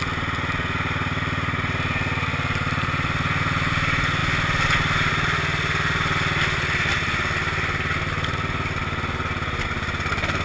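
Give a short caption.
Cub Cadet XT1 lawn tractor engine running steadily under load as the tractor pushes heavy snow with a front plow blade.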